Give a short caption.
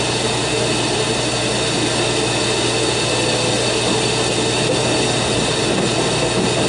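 Steady industrial noise: a dense, unchanging hiss with faint steady tones running through it.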